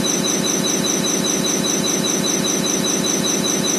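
Insects chirring steadily outdoors, a high shrill note pulsing about five or six times a second.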